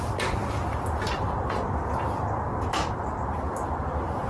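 Two sharp knocks about two and a half seconds apart, with fainter taps between, as a person jumps on a freshly mounted old Ford front bumper on a 1936 Chevrolet coupe. The bumper holds firm with no flex.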